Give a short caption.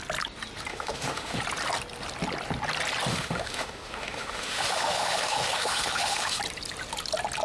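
Hands swishing and splashing sorrel leaves in a plastic basin of water.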